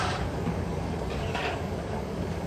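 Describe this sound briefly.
Food frying and being stirred in a large metal cooking pot: a steady rumbling hiss, with scattered sharp scrapes and clinks of a metal spoon against the pot.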